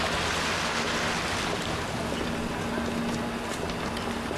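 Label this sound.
wind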